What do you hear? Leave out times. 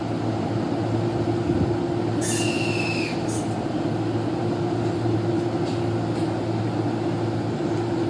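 Steady hum of a stationary electric commuter train standing at a station platform, its onboard equipment running.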